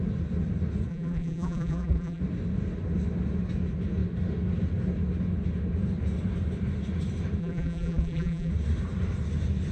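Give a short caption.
Freight train cars rolling past: a loud, steady rumble of steel wheels on rail that holds even throughout.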